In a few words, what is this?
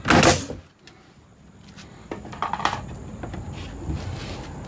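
nail gun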